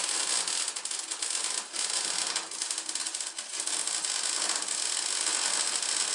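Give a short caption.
MIG welder welding steel floor frames.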